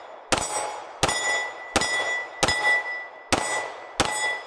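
Six shots from a Springfield Armory XD-M Elite 4.5-inch 9mm pistol, fired at an even pace about two-thirds of a second apart. Each shot is followed by the ring of a hit steel plate target.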